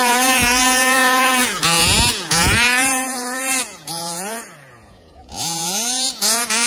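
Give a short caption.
Two-stroke petrol engines of 1/5-scale gas RC cars revving up and down in repeated bursts as the cars are driven hard.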